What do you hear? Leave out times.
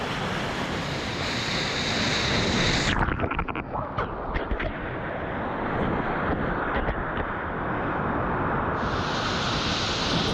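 Surf and rushing water splashing against an action camera at the waterline as a surfer paddles and rides a breaking wave, with wind buffeting the microphone.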